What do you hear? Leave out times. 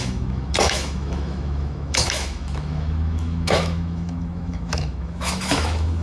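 Redcat Monte Carlo RC lowrider hopping on a hard wood-look floor.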